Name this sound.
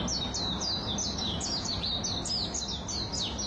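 bird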